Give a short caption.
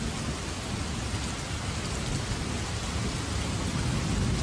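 Steady rain falling and pattering on a wet surface, with three low rolls of thunder.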